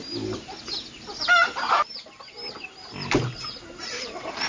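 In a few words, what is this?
chicken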